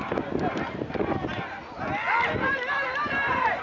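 Several people shouting at once across a football pitch: players and sideline voices calling out, swelling into a denser burst of shouts in the second half, with a few sharp knocks among them.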